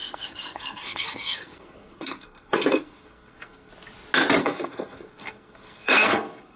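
A steel sashimi knife blade and a sharpening stone rubbing together in quick, even strokes, about five a second, for about two seconds. Then four sharp knocks and clatters of hard objects, the loudest near six seconds in.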